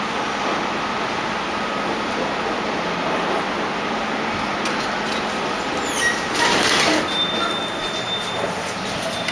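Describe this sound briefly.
Steady background noise while waiting at a Schindler elevator.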